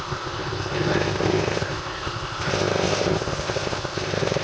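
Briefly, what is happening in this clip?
Small clutchless, single-gear ATV engine running as it is ridden.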